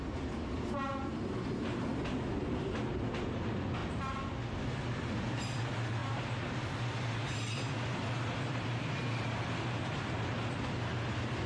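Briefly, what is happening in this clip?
Freight train of boxcars and container flat wagons passing at close range, a continuous loud rolling noise with a steady low hum underneath.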